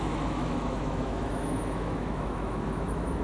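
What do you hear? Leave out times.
City street traffic noise: a steady hum of cars on the road.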